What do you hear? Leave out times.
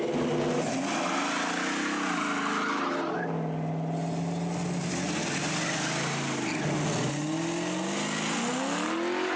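Engines of several G-body Chevrolet cars revving and pulling away one after another, their pitch rising and falling repeatedly.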